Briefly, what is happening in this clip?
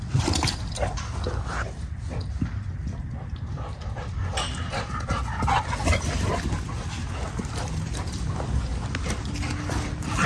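Dogs moving about close by, panting, with a few faint whines and rustling and steps in grass.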